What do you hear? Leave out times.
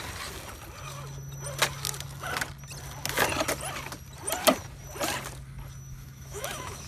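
Axial SCX10 Jeep Wrangler RC crawler's electric motor and drivetrain whining as it creeps over roots and leaf litter.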